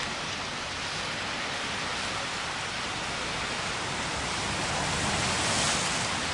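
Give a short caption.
Small waves breaking and washing up on a sandy shore.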